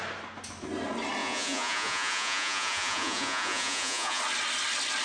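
Commercial toilet with a chrome flushometer valve flushing: a loud rush of water that starts suddenly, surges again about half a second in and then runs steadily.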